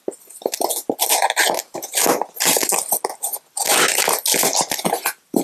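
Cardboard kit box being opened and its contents handled: irregular crunching and rustling of cardboard and paper in short clusters.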